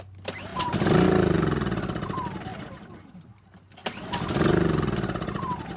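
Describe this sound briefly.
Small portable inverter generator being pull-started on biogas.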